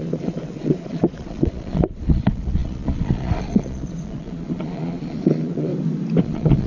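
A low rumble with a few sharp, scattered knocks and thumps.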